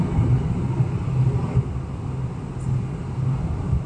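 Steady cabin noise inside a Boeing 747-400 in flight: a low rumble of engines and airflow, with a low hum that swells and fades.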